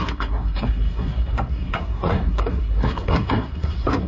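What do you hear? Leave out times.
Plastic trim clips and the plastic cover over the radiator support clicking, knocking and rattling as they are pried loose and lifted by hand.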